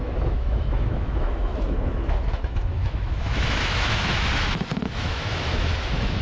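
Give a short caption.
Fireworks display.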